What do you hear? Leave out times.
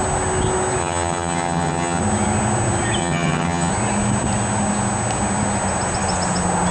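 A horse ridden over arena sand, its hoofbeats under a steady outdoor rush, with scattered bird chirps.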